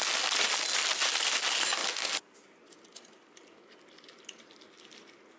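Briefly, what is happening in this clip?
Chocolate cereal flakes poured from a plastic bag into a ceramic bowl.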